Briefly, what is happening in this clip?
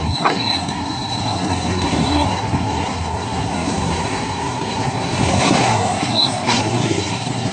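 Ten-wheeler dump truck's diesel engine running as the loaded truck moves slowly.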